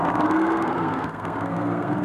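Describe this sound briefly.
Drag race cars' engines running at high revs and accelerating, a loud pitched engine note that wavers and bends in pitch.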